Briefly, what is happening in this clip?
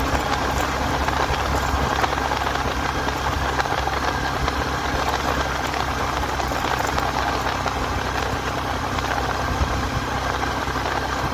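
Single-cylinder engine of a Bajaj commuter motorcycle running steadily at cruising speed, heard from the rider's seat under a steady rush of wind and road noise.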